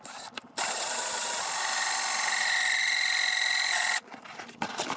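A 5-inch hole saw on a drill cutting through a plastic console tray: a steady rasping grind with a faint whine in it for about three and a half seconds, then a few light plastic clicks and a shorter rasp near the end.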